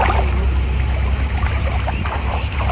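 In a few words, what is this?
wading splashes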